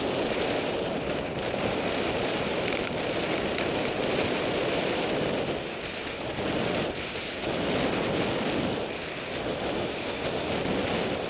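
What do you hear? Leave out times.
Wind rushing over the microphone of a camera riding on a bicycle during a downhill run on a paved road.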